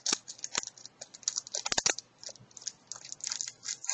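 Foil wrapper of a Magic 2012 booster pack crinkling in the hands as the pack is opened: a dense, irregular run of sharp crackles.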